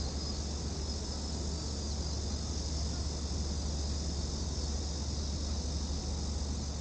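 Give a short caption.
Cicadas buzzing in a steady dense chorus.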